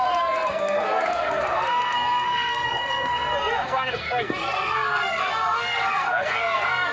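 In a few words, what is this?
baseball bat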